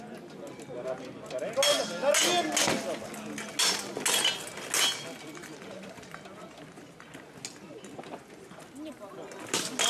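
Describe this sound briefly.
Steel swords clashing against each other and against plate armour in a medieval armoured duel. The blows come in three rapid flurries of sharp metallic clanks, with pauses between them.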